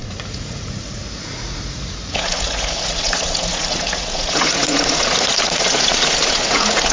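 Morels dropped into a hot frying pan: a sizzle starts suddenly about two and a half seconds in and grows louder with dense crackling a couple of seconds later as more pieces go in.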